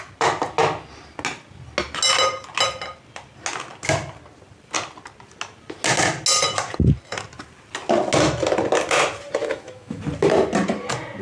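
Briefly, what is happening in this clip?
A spoon scraping and pressing wet lemon pulp through a stainless-steel mesh sieve, with irregular short scrapes and knocks as the sieve is handled and the pulp is scraped out into a plastic container.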